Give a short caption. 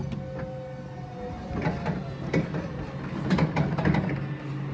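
Electric warehouse lift truck running with a steady low hum.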